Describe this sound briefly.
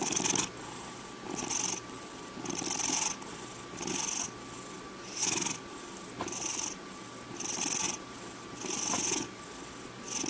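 Domestic cat purring close up.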